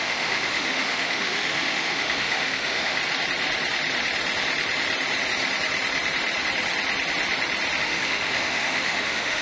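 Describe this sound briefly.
Band sawmill sawing lengthwise through a large teak log, running steadily with a high-pitched whine and hiss.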